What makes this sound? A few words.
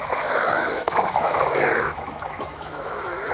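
water splashing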